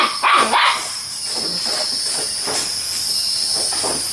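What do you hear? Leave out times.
A puppy barking in quick runs of short, high yaps.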